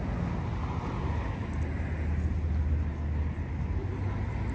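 Steady low rumble of city traffic along a riverside road.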